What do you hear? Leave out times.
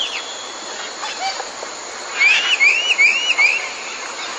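Several wild birds singing and calling at intervals, mostly short whistles and gliding notes, over a steady background hiss.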